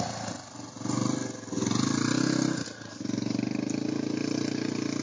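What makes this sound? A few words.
dirt bike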